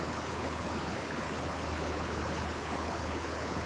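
Steady rushing of a small mountain creek's flowing water.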